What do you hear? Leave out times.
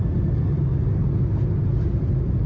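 Boeing 737-800's CFM56 jet engines spooling up to takeoff thrust, heard inside the cabin over the wing.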